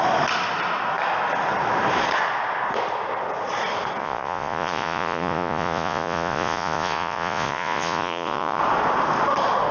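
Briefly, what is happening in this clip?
Ice hockey skate blades scraping and carving the ice in a steady hiss, with a few sharp clacks of sticks and puck.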